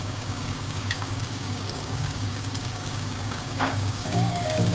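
Menemen, eggs scrambled with tomatoes, sizzling steadily in a nonstick frying pan. A silicone spatula stirs it, with a light knock about a second in and another near the end.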